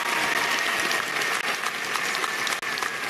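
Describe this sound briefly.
Crowd applauding with dense, steady clapping.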